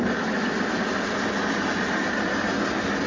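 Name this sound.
balancing machine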